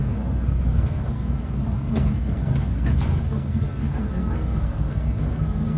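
City bus driving, heard from inside at the front: a steady low engine and road rumble with a faint steady high tone, and a few sharp rattles or clicks around the middle.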